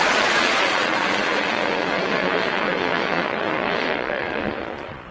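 Aerotech M1315W White Lightning 98 mm rocket motor burning as a large high-power rocket climbs away: a loud, steady rushing noise that fades gradually over the last two seconds, echoing off the trees.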